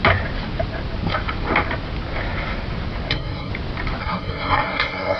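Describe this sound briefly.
Scattered clicks and knocks from objects handled on a table.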